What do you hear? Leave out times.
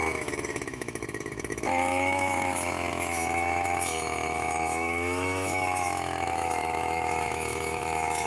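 Backpack brush cutter engine running at high speed, its pitch rising and falling over and over as the throttle is worked, while its round toothed disc blade cuts through tall weeds and grass.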